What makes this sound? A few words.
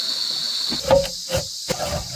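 tool strikes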